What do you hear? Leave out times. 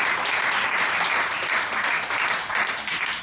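Audience applauding, many hands clapping together.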